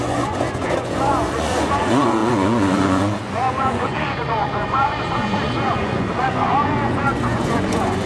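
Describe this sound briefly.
Sidecar motocross outfits racing on a dirt track, their engines revving up and down as they corner and accelerate past.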